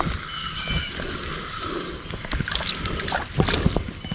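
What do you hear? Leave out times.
Creek water sloshing around a person wading in waders, with a few sharp knocks.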